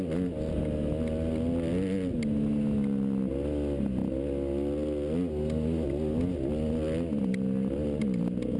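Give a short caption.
Honda CRF450R dirt bike's single-cylinder four-stroke engine revving up and down as it is ridden hard.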